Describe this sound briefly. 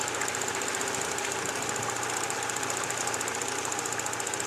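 A small boat's engine running steadily with a low, even hum.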